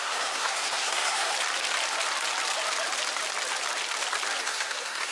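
Studio audience applauding, a dense patter of many hands clapping that thins out and fades near the end.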